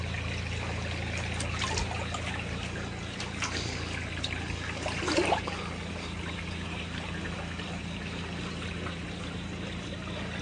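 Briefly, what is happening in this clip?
Shallow stream water trickling and running steadily, with a few brief knocks or splashes.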